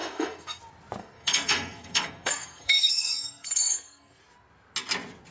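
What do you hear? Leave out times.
Metal wrench sockets clinking and tapping: about half a dozen sharp metallic clinks, some ringing briefly, as sockets are picked out and tried on the bumper bracket bolts to find their size.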